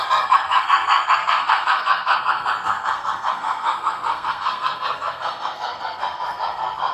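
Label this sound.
model train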